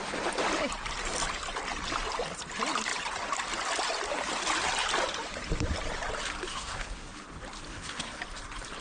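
River water splashing and swirling around a wading angler as a hooked sockeye salmon is played in close. A single sharp knock about five and a half seconds in.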